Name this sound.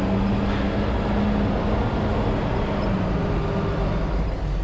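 truck engine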